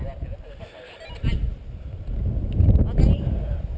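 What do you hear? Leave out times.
Wind rushing over the microphone of a camera worn by a jumper swinging on a puenting rope.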